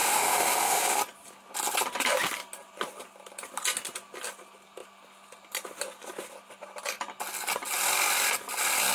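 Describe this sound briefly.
Industrial flatbed sewing machine stitching canvas in several short runs.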